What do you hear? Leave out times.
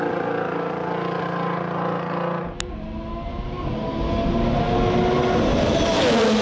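Formula 1 car with a Honda RA619H 1.6-litre V6 turbo-hybrid engine running on track.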